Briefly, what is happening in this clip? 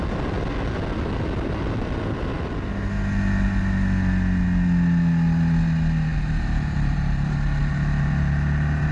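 1995 Ducati 748 SP's 90° V-twin running through a 50mm Termignoni race exhaust while being ridden, with wind rushing past. The engine note rises and falls with the throttle.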